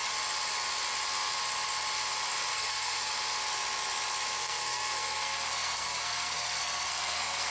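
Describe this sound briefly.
Film projector running steadily: an even motor whir with hiss and a low hum, no speech.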